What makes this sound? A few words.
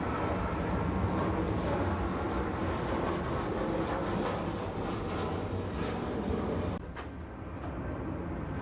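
jet airliner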